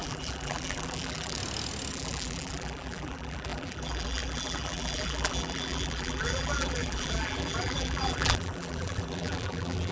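Outdoor ambience with a steady low rumble and faint, distant voices about two-thirds of the way through, then a single sharp knock near the end.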